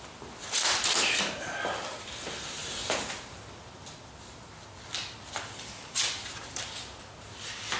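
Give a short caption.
Foil tape being pulled off the roll, torn and pressed down along the seams between the panels: irregular crackling and rustling strips of noise.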